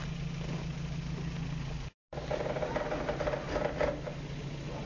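Off-road 4x4 engine idling steadily. The sound cuts out completely for a moment about two seconds in, at an edit, then engine noise continues with a rougher rumble and a few clicks.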